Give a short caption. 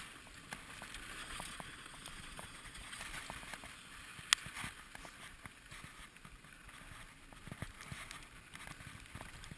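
Specialized SX Trail mountain bike riding down dry, rocky dirt singletrack.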